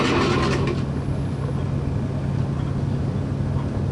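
A low-wheeled dynamics cart rolling along its aluminium track as it is pushed back to the start: a brief rolling noise in the first second, then only a faint steady low hum.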